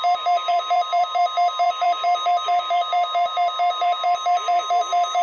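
A Midland weather alert radio sounding a weekly-test alert: the steady NOAA Weather Radio 1050 Hz warning alarm tone, with the radio's own rapid beeping alarm over it at about five beeps a second. The beeping stops just before the end, and the steady tone carries on a little longer.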